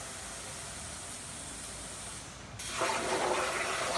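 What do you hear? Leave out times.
CNC plasma cutting torch hissing while cutting, in three louder stretches.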